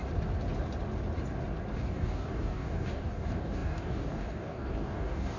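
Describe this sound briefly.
Steady low rumble of a vehicle on the move, heard from inside the cabin: engine and road noise.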